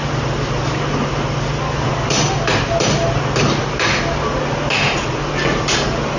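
Metal kitchen utensils knocking and clinking against steel pots and a kadai, about eight sharp knocks in the second half, the loudest a little past four and a half seconds in. A steady low hum runs underneath.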